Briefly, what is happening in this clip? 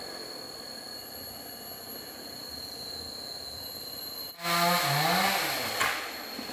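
Forest insects, cicadas, buzzing steadily: a dense hiss with a thin high whine held throughout.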